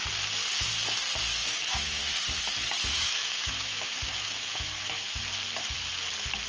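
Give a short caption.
Chopped onion, tomato and spring onion sizzling in a little oil in a hot non-stick frying pan while a wooden spoon stirs them.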